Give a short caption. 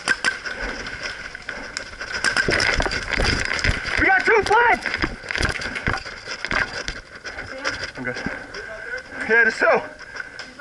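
Paintball markers firing in rapid strings of shots, several bursts of quick cracks coming and going, with shouts heard in between.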